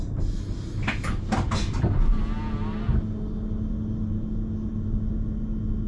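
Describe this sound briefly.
Cab of a stationary electric train: a steady low hum from its running equipment.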